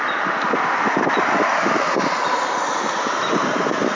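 A car passing on a nearby road, its noise swelling and fading through the middle, with short gusts of wind buffeting the microphone.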